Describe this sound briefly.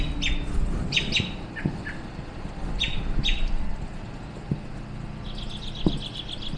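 Songbirds chirping, with short calls and quick trills repeating, over a low steady hum.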